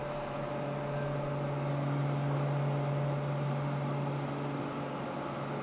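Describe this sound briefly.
Electric double-deck CityShuttle train standing at the platform, its electrical equipment giving a steady low hum with a thin high whine.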